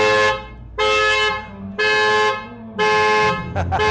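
Tesla Sentry mode alarm going off: the car's horn honks in short, loud, regular blasts, about one a second, set off by banging on the window with no phone key near.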